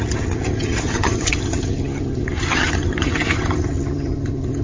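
Portable air compressor running with a steady, unchanging hum, pumping air into a freshly plugged flat tyre.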